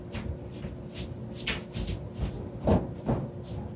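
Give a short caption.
Scattered light clicks, knocks and rustles of someone handling things out of view, over a faint steady hum, with a few duller thuds.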